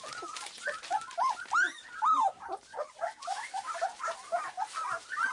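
Litter of three-week-old English cream golden retriever puppies whining and squeaking, many short high calls overlapping, with a few louder drawn-out whines about one and a half to two and a half seconds in.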